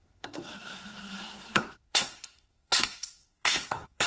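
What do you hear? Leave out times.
Antique meat-slicer blade drawn through the coarse slot of a pull-through knife sharpener: about four long scraping strokes of steel against the sharpening slot, sharpening the sanded edge.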